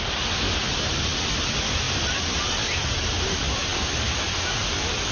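Artificial waterfall pouring down a rock face: a loud, steady rush of water with a deep rumble underneath.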